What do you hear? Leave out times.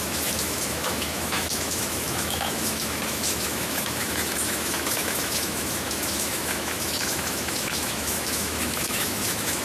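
A steady, rain-like patter: an even hiss with many scattered small ticks and clicks.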